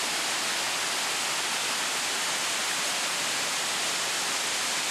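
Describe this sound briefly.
Waterfall on a forest creek: a loud, steady rush of falling water splashing onto rock and into a pool.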